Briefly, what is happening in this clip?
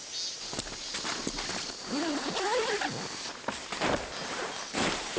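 Nylon tent bag and gear being handled on a wooden deck: a series of sharp fabric swishes, rustles and thumps as the tent bag is set down and opened. Insects keep up a steady high buzz underneath.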